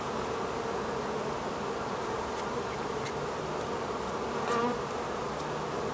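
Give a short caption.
Carniolan honeybees buzzing steadily around an open hive, a dense hum of many bees in flight. A few short clicks cut through it.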